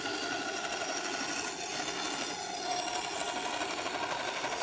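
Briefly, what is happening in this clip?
Benchtop bandsaw running with a steady hum, its blade cutting through wood: first a curve through pine.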